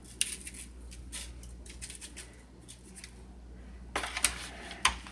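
Dry spice rub being sprinkled and patted by hand onto spare ribs in a disposable aluminium foil pan: light scattered clicks and foil crinkles, growing denser and louder about four seconds in, over a steady low hum.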